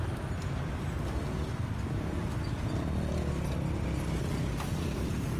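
Busy street ambience: a steady low rumble of road traffic, with a sharp click about four and a half seconds in.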